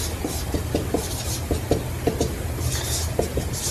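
Dry-erase marker writing on a whiteboard, a faint run of short strokes.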